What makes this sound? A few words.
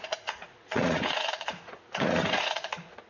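chainsaw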